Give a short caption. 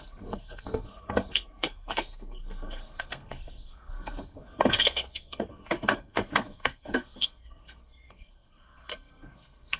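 Irregular metallic clicks and knocks from a Lambretta gearbox part being worked loose by hand from its shaft, some in quick rattling runs.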